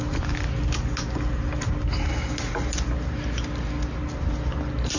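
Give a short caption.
Scattered metallic clicks and clinks of pliers and starter-motor parts being handled during disassembly: the brush holder plate is worked off and the armature is drawn out of the field housing.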